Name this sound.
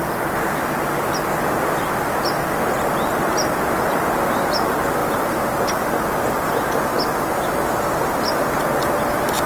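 outdoor ambience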